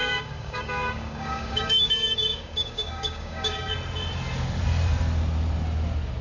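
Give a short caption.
Small classic Fiat 500 cars driving past in a slow procession, their engines giving a steady low rumble, with car horns tooting.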